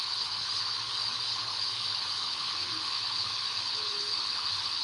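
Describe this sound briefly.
A steady, loud hiss that holds unchanged throughout, with no distinct events.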